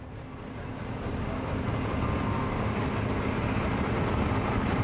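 Moving passenger train heard from inside the carriage: a steady low rumble and running noise that fades up over the first couple of seconds, then holds steady.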